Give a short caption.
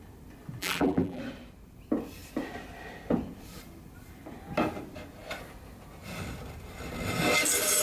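A small hand block plane shaving along the edge of a wooden tabletop in quick repeated rasping strokes, taking off the old dark stain. A few separate knocks of the wood being handled come first.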